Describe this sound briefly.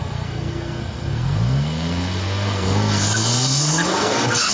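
Open-cockpit car's engine under hard acceleration, heard from on board. Its note climbs and breaks off several times as it shifts up through the gears, with heavy wind rushing over the microphone at top speed.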